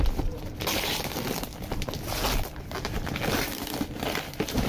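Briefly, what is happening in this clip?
Gift wrapping paper being torn off a box and crumpled by hand: continuous crinkling and rustling.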